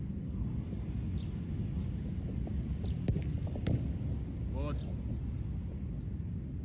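A football struck hard once, a sharp crack about halfway through, then a second, softer thud about half a second later as the low shot reaches the diving goalkeeper. A steady low rumble runs underneath.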